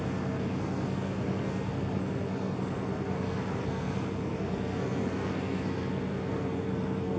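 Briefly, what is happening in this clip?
Steady drone of a moving vehicle heard from inside its cabin: engine hum and running noise.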